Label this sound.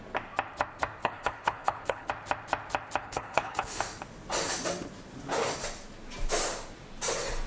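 knife chopping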